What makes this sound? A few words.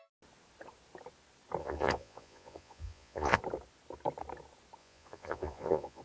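water splashing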